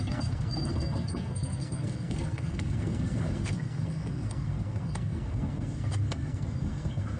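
Curved sickle blade cutting and knocking at the stick ends of a woven wooden basket: irregular sharp clicks and snaps every second or so. A steady low rumble runs underneath.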